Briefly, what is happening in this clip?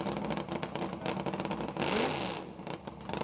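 Drag race car's engine idling rough and revved in repeated short blips, some in quick pairs, each one rising in pitch and falling back to idle.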